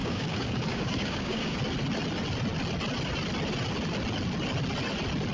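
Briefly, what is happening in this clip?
Mascletà firecracker barrage: dense crackling of firecrackers merging into a steady rumble.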